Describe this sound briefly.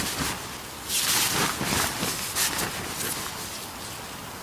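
Hammock fabric rustling and swishing as it is pulled and shaken while being hung from a tree, in a few bursts.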